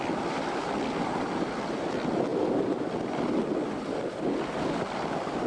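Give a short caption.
Aérospatiale AS355F2 Écureuil twin-turbine helicopter hovering low to land, its rotor and turbines running steadily, with the level rising and falling in slow swells. Strong wind buffets the microphone.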